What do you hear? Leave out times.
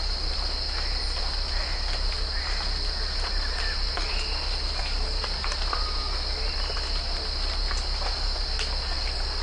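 Tropical rainforest morning ambience: a steady high insect drone over a low steady rumble, with scattered bird calls and occasional sharp drips of rain falling on leaves.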